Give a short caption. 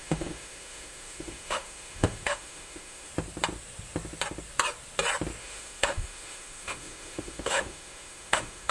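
Instant noodles sizzling in a nonstick frying pan with a little water, while a utensil stirs them and taps and scrapes against the pan in irregular sharp clicks.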